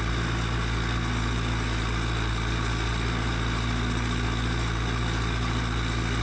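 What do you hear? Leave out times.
Ursus 1014's four-cylinder turbocharged Martin Z 8002.12 diesel (4.56 litres) running steadily under the load of a disc harrow in stubble.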